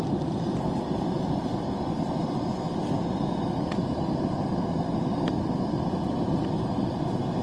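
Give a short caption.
Steady rushing of a propane camp stove burner heating a cast iron skillet of toasting donuts.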